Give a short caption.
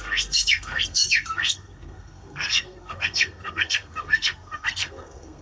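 Cockatiel chattering in two runs of short, sharp chirps.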